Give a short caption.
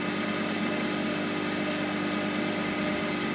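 Wood lathe running steadily, turning a pen blank on a pen mandrel: an even motor hum with a few held tones.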